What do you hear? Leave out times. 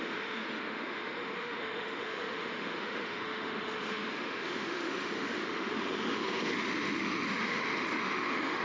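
City bus driving past close by.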